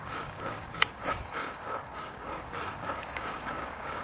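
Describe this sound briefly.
Metal-tined garden rake drawn through loose soil.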